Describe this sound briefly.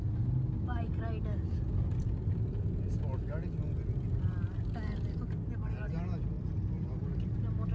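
Car driving on an open road, heard from inside the cabin.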